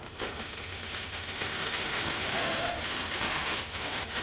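Tissue paper rustling and crinkling as it is lifted and pulled out of a cardboard gift box, a steady crackle of many small clicks.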